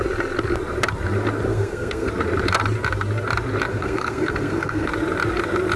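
Giant Glory downhill bike being ridden: steady tyre and wind noise with scattered short clicks and rattles from the bike.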